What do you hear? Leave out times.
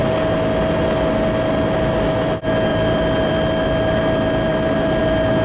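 Helicopter engine and rotor noise heard from inside the cabin.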